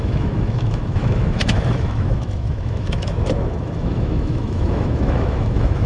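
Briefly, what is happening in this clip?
Wind buffeting the microphone of a camera on a moving bicycle, a steady low rumble mixed with road and tyre noise from riding on asphalt.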